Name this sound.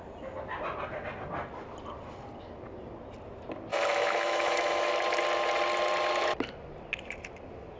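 hand mixer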